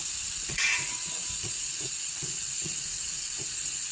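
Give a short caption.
Steam hissing steadily out of the pressure valve of an Afghan kazan, a cast-aluminium pressure cooker, as its pressure is let off. A few brief, sharper noises break in over the hiss.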